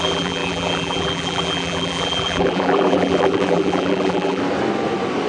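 Jet truck's turbine engine running with a steady high whine. About two seconds in, the whine gives way to a louder rushing blast as the afterburner lights for the run.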